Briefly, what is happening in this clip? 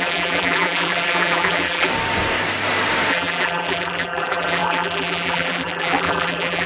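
Numatic Henry 160 canister vacuum cleaner running steadily while its floor tool is pushed back and forth over carpet, with a couple of light knocks from the tool.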